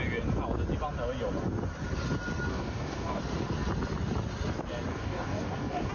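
Wind buffeting the microphone while riding an open, canopied bicycle cart along a road: a steady, loud low rush, with brief talk over it.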